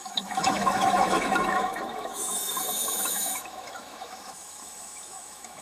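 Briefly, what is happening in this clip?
Scuba diver breathing through a demand-valve regulator underwater.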